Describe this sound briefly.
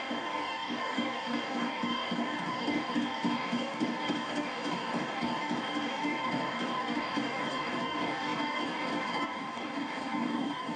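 Emco Maximat Super 11 metal lathe running at about 200 RPM with a steady whine.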